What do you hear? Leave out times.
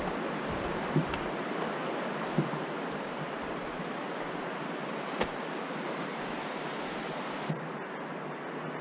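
Steady rushing of river water running over nearby rapids.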